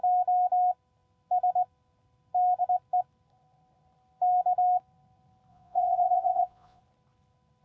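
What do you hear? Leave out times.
Morse code (CW) tones at one steady mid pitch from a QCX Mini CW transceiver during a summit-to-summit contact.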